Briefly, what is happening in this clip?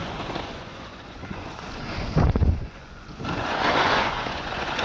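Wind buffeting the microphone while skiing downhill, with the hiss of skis sliding over snow, rising and falling in waves.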